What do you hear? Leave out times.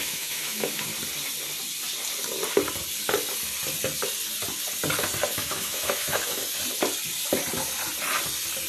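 Bathroom faucet running steadily onto a plastic tub in the sink as it is scrubbed with a sponge and handled in the basin. Water splashes throughout, with scattered small clicks and a few sharper knocks of the tub against the sink.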